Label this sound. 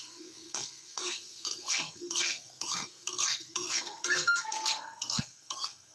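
spatula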